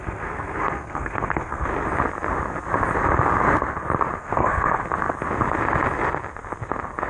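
Shallow lake water heard from underwater at the shoreline: a churning rumble of moving water, full of sharp clicks and crackling pops.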